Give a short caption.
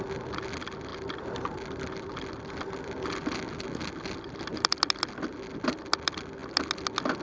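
Bicycle rolling along a paved road, heard from a camera mounted on the bike.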